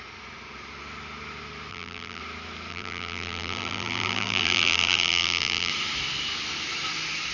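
Road traffic passing: a motor vehicle's engine hum and tyre noise swell to a peak about four and a half seconds in, then fade as it goes by.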